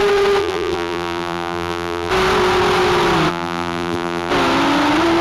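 FPV quadcopter's electric motors and propellers whining loudly, heard from the camera mounted on the drone, with rushing air behind. The pitch sags gradually, dips lowest about four seconds in, then climbs again as the throttle changes.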